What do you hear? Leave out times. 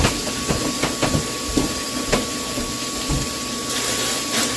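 Cabbage and vegetables sautéing in a frying pan: a faint sizzle with irregular small pops and crackles.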